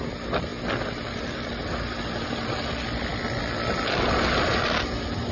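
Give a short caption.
Motorcycle engine running at highway speed, mixed with wind rushing over the microphone.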